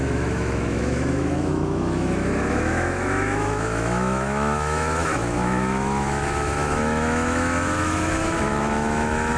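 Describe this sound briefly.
Ducati Monster 821's Testastretta L-twin engine pulling away and accelerating.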